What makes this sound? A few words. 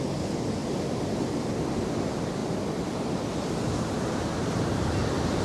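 ocean surf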